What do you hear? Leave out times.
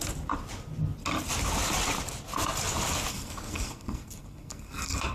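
Irregular rustling and clicking handling noises, a scattering of short noisy bursts with gaps between them, as a hand works close to the microphone around LEGO bricks.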